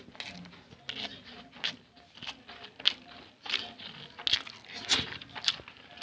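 Soft, irregular clicks and crackles of eating rice and curry by hand from a steel plate.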